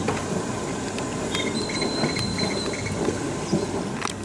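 Low outdoor background noise, with a faint thin high tone through the middle and a sharp click near the end.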